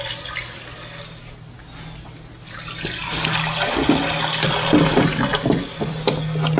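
Goat being hand-milked: milk squirts into a metal pail, faint at first, then coming in quick, repeated strokes from about two and a half seconds in. A low steady hum sits underneath.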